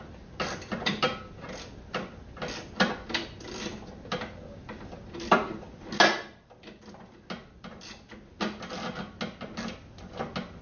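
Socket ratchet clicking in quick, irregular strokes as a Torx-head bolt on the snowblower's electric starter motor is loosened through a universal joint. The clicking pauses briefly a little past halfway, then resumes.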